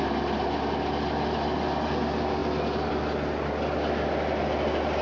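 Tractor-driven wheat thresher running steadily under load, a loud continuous mechanical drone of the tractor engine and the thresher's spinning drum.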